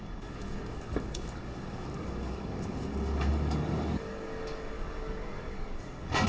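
Low rumble of a passing motor vehicle that swells and then cuts off a little past halfway. Near the end comes a single loud clank of cookware being handled at the ramen stall.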